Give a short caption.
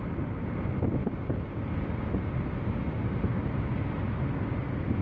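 Steady road and wind noise heard inside a car cruising along a motorway, with no breaks or sudden sounds.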